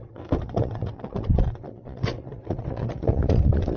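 Irregular knocks, low thumps and scrapes as a window air conditioner unit is handled in its plywood mounting panel, its case bumping and sliding against the wooden frame.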